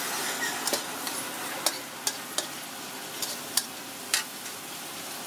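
Minced meat and chopped green chilies sizzling in hot oil in a wok, stirred with a metal spatula that scrapes and clacks against the pan about six times.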